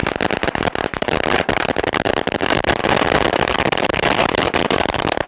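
A 1000-shot firecracker string (ladi) going off in a rapid chain of bangs. In the middle the bangs come so fast that they run together into one continuous crackle, and they thin out to separate cracks near the end.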